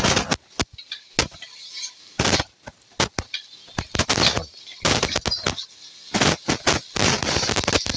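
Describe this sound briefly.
A spatula scraping and knocking against a metal pan in irregular strokes as chicken pieces, onions and spices are stirred together.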